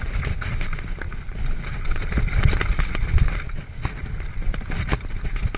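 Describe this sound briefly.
Mountain bike riding fast down a rocky dirt trail: a constant low rumble of wind and tyres, with a steady stream of rattles and knocks as the bike bounces over stones and roots.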